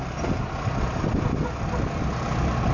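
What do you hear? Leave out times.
International DTA466T 7.6-litre inline-six diesel of a 1997 International 4900 dump truck running steadily.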